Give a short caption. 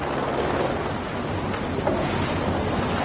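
Steady rushing wind and water noise over a low, steady engine hum, as from a vessel or aircraft alongside a ship at sea.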